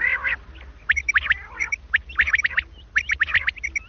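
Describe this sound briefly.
Recorded common quail calls played as a lure to draw quail in: quick series of short, high chirping notes mixed with harsh rasping krrk notes, over a steady low hum.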